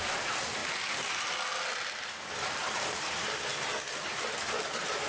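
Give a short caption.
A dense, continuous clatter of many small plastic Lego balls rolling, dropping and knocking together as they pass through a Lego ball-moving machine, mixed with the clicking of its Lego mechanisms.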